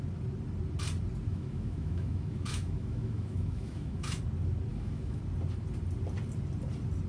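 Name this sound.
camera shutter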